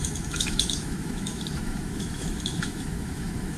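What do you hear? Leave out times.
Irregular light clicks and clinks, like small hard objects knocking together, over a steady low rumble.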